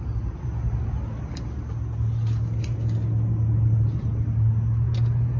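A steady low engine hum, like a car idling close by, with a few faint clicks over it.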